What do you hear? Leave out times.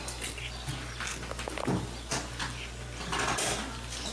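A cat chewing crunchy biscuit crumbs: faint scattered crunching clicks over a low steady hum, with a few louder crunches.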